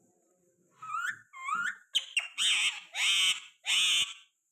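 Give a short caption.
Indian ringneck parakeets calling: runs of short, high-pitched squawks and chirps that bend up and down in pitch.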